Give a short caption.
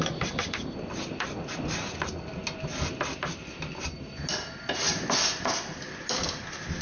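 Sandpaper rubbed by hand over small scroll-sawn wooden pieces, in short irregular scratchy strokes, with a few light knocks of wood on the bench.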